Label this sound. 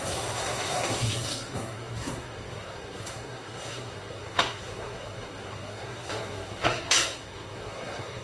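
kitchen utensils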